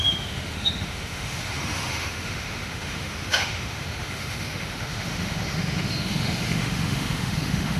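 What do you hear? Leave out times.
A motor vehicle's engine runs.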